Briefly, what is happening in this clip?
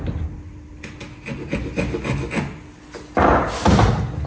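A bevel-edge chisel pushed by hand, paring wood in soft scraping strokes.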